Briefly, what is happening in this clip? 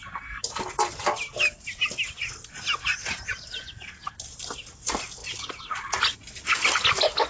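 A flock of seven-week-old Red Ranger broiler chickens calling.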